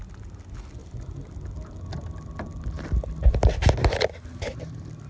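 Spinning rod and reel being handled in an aluminium boat: a quick run of sharp clicks and knocks about three seconds in, over a low steady rumble.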